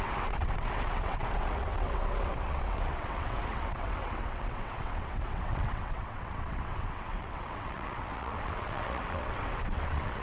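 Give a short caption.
Loud, steady jet-aircraft engine noise: a deep rumble that holds throughout.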